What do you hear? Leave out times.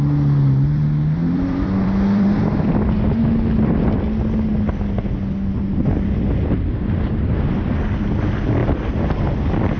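Jet ski engine running under way at speed, mixed with water spray and heavy wind buffeting on the GoPro's microphone.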